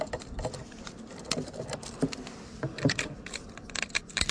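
Irregular clicks and rattles of fishing gear being handled: a lip gripper, a crankbait's treble hooks and a landing net knocking together as an awkwardly hooked bass is worked free.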